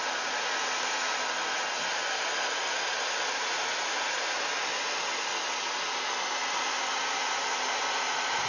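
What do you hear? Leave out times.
Electric hot-air blower running steadily.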